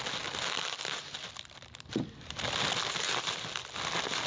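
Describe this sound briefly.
Crinkling and rustling of a silver foil cooler liner being pulled open and crumpled by hand, in several bursts with short lulls.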